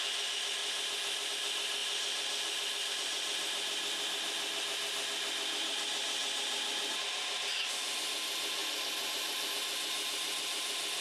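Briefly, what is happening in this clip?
Belt grinder running with a small-wheel attachment, its sanding belt grinding the knife's handle scales to shape the curves: a steady whirring, sanding hiss.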